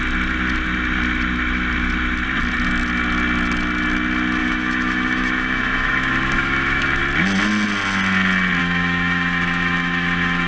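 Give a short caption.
Vehicle engine heard from on board while driving along a country road.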